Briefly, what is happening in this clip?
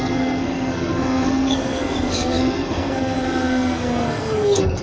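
Caterpillar 120K motor grader's diesel engine running, heard from inside the cab.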